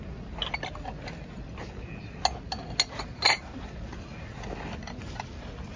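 Glazed porcelain plates clinking against one another as they are handled and set back onto a stack: a scatter of short, sharp clinks, the loudest a quick run about three seconds in.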